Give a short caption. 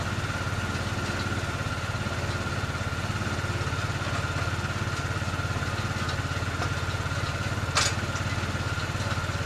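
A small engine idling steadily.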